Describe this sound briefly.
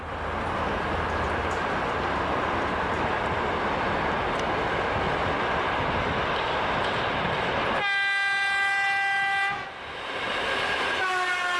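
EP2D electric multiple unit passing at speed, with a steady rumble and clatter of wheels on the rails.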